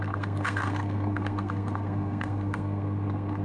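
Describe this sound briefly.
Plastic pieces of a Super Square One (SSQ-1) twisty puzzle clicking as its layers are turned by hand.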